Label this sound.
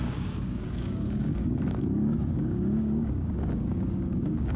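ATV engine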